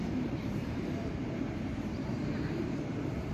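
Steady low rumble of city background noise, with faint talk from people nearby.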